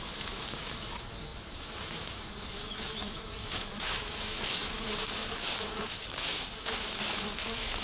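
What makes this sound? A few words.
fly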